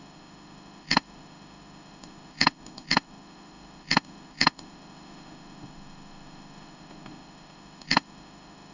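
Computer mouse button clicked six times: two pairs of quick clicks about half a second apart, with single clicks before and after them.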